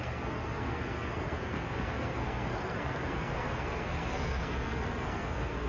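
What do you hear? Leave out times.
A steady low engine drone under an even, broad rushing noise.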